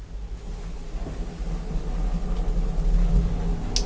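Hydraulic elevator car setting off downward: a low rumble and hum from the hydraulic drive, growing steadily louder, with a brief click near the end.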